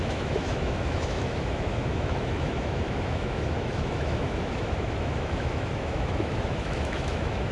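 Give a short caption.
Steady rush of turbulent river water pouring out of a dam's open flood gates, with wind buffeting the microphone.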